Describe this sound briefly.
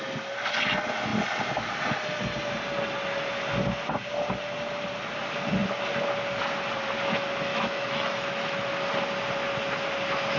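Wet/dry shop vacuum switched on.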